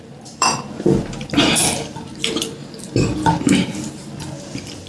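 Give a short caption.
Hand-eating sounds.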